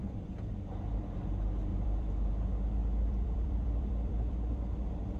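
Semi truck's diesel engine running, a steady low rumble that grows louder about a second in as the truck is driven.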